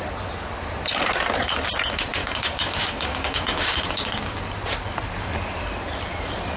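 Ping-pong balls bouncing and clattering on a hard stone-tile floor: a quick run of light, sharp clicks starting about half a second in and dying away over about three seconds, with one last click shortly after.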